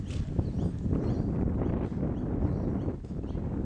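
Wind buffeting the microphone with a steady low rumble, with birds chirping now and then and the faint thuds of a horse cantering on grass.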